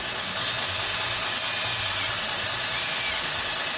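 Radio-controlled scale Cat excavator working, its electric hydraulic pump giving a steady mechanical whir with hiss, and other model vehicles running around it.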